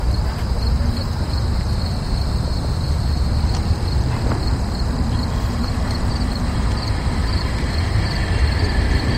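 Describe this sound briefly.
Insects chirping steadily in a high, evenly pulsing trill over a low outdoor rumble.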